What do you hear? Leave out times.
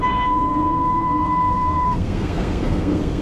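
EP1 electric locomotive running along the line, heard from inside the cab: a steady rumble of wheels and running gear on the rails.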